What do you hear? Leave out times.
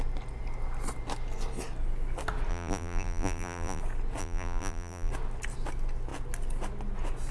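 A person eating close to the microphone: chewing mouthfuls of stir-fried cabbage and rice, with many small sharp clicks of chopsticks against a rice bowl, over a steady low hum.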